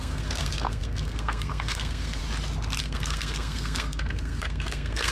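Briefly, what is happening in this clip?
Black adhesive vinyl being peeled off its white backing and crumpled in the hand.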